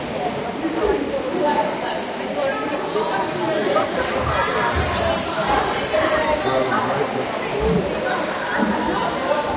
swimming pool lessons
Short recording of very busy pool with multiple lessons. England
pool, children